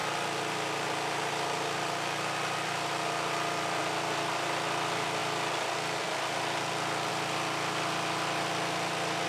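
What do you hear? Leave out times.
Corded electric jigsaw starting up and running steadily, its reciprocating blade cutting through a wooden board.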